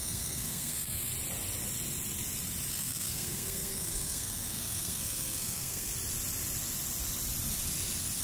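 Steady hiss of a pressure washer's thin water jet spraying onto concrete, running at an even level.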